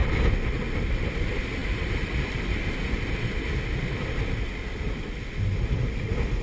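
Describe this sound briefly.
Force 7 gale wind buffeting the microphone over the rush of breaking seas along a sailboat's hull as it runs downwind. The noise swells in surges as gusts and waves come through, with a few faint knocks.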